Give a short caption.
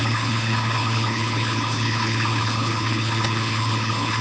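Vehicle engine running at a steady cruising speed, an unchanging low drone with a thin steady whine above it, heard from a camera mounted on the moving vehicle.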